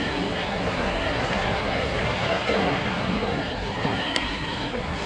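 Sea surf washing and breaking against the boulders of a rock breakwater, with wind on the microphone.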